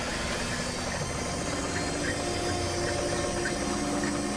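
Boat deck machinery running steadily, a droning hum with a few faint short squeaks scattered through it.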